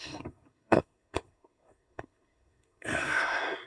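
Three sharp clicks from a small circuit board being handled, then a breathy exhale about a second long near the end, the loudest sound here.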